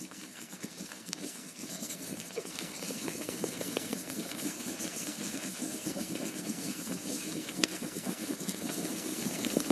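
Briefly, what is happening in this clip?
A pen scratching and scribbling on a paper notebook cover in quick, dense strokes.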